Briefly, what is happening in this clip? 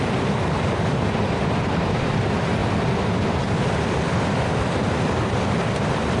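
Fast mountain river rushing over boulders in white-water rapids: a steady, unbroken sound of churning water.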